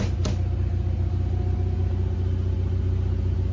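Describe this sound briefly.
Onan generator in a GMC motorhome running steadily at constant speed under load, a low even drone.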